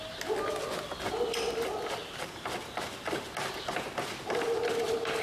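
Unscrewing the clamp on the intake air duct of a Peugeot 407's engine: a run of clicks and ticks, with a steady whine of about a second, once near the start and again near the end.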